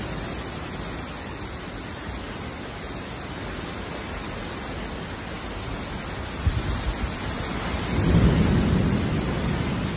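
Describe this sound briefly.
Thunderstorm: steady hiss of heavy rain.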